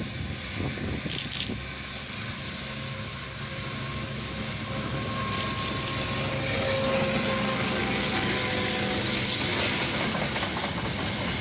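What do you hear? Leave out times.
KiwiRail DL class diesel locomotive passing close by.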